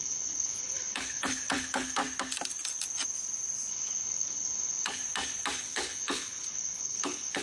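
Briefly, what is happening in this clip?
Knife blade being knocked into the wall of a fresh green bamboo tube with a wooden mallet, cutting a hole.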